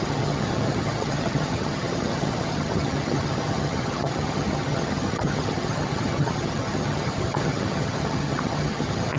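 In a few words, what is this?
stream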